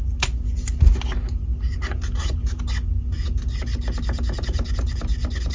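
Tip of a marker pen rubbing on a hard plastic toy surface in many quick, faint short strokes, filling in a small unpainted rectangle.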